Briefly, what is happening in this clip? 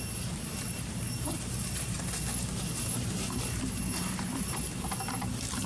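Macaques moving over dry leaves and grass: scattered rustling and light clicks over a faint steady hum.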